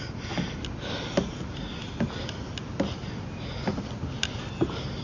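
Footsteps on the plank deck of a wooden footbridge, an even walking pace of about one step every 0.8 seconds.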